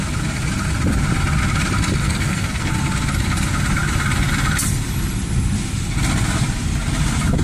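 Diesel locomotive hauling a passenger train slowly toward the listener, its engine a low steady rumble that grows louder near the end, where a few knocks from the wheels on the track come in.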